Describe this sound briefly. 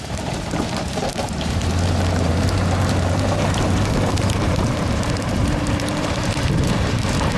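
Steady rain falling on a wet road during a hailstorm, an even hiss dotted with many small sharp ticks of drops striking.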